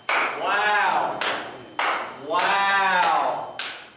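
A few loud, separate claps ringing in a room, with two long drawn-out shouts, each rising and then falling in pitch, about half a second in and near three seconds.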